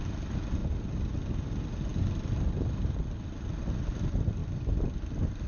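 Homemade rail cart rolling along old railroad track: a steady low rumble of the cart running on the rails.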